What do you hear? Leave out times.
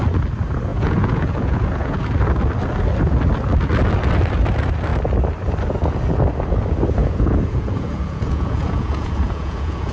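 Wind rushing and buffeting over the microphone of a Honda Wave 110 motorcycle riding along a road, with the bike's engine and road noise underneath.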